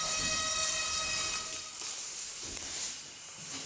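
Electric passenger elevator at the landing: a steady, buzzing tone for about the first two seconds over a low hum, then a few clicks.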